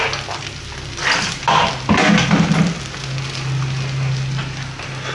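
An egg omelette frying in oil in a small wok, a light sizzle throughout. Two sharp clattering knocks about one and a half seconds in are the loudest sounds.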